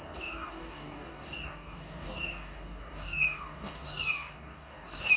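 Young kitten meowing over and over: about six short, high-pitched mews, roughly one a second, each rising and then falling in pitch.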